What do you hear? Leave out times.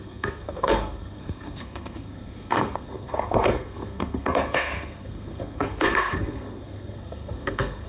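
A lid being fitted onto a stainless steel food container and its plastic clip latches snapped shut.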